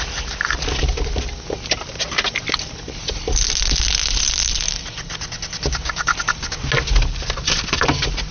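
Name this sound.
spray paint can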